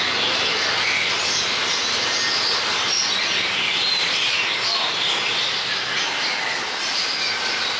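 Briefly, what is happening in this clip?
Steady outdoor street ambience with scattered short, high chirps.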